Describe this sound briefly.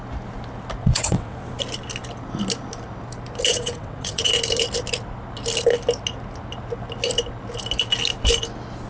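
Paintbrushes clicking and rattling against each other and their container as they are sorted through for a smaller one.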